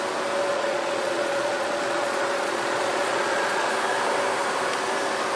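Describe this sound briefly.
Heavy coaches driving past on a steep climb, their engines working hard with a steady whine that shifts in pitch as they pass.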